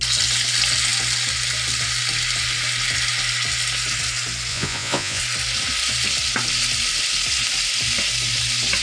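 Shrimp sizzling as they fry in olive oil in a nonstick pan, a steady loud hiss that starts abruptly. They are stirred with a wooden spatula, giving a few sharp clicks.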